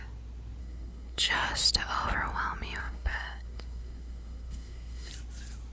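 A woman's breathy whispered vocal sounds close to the microphone, mostly between about one and a half and three and a half seconds in, with a small click near the end of them and faint breaths afterwards over a steady low hum.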